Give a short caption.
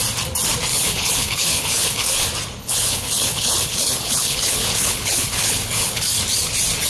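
Hand sprayer misting a liquid onto a car bonnet.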